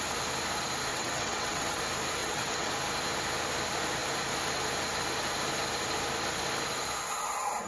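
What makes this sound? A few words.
van engine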